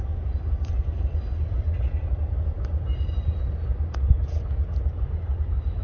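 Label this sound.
train horn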